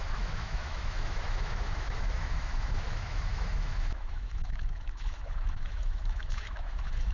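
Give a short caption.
Wind buffeting the microphone with a low rumble, over rushing water.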